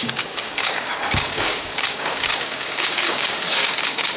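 Press cameras' shutters clicking in quick, irregular volleys, several clicks a second, with one dull thump about one and a half seconds in.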